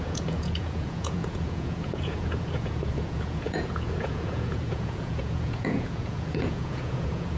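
Metal spoon scooping soft ice cream from a ceramic bowl: quiet scraping and squishing with scattered light clicks and three sharper clinks, the first near the middle and two more a couple of seconds later, over a low steady hum.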